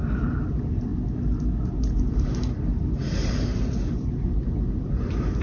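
Steady low background rumble, with a brief soft hiss about three seconds in.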